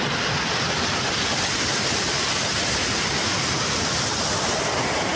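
Steady roar of muddy floodwater rushing across and over a storm-broken road.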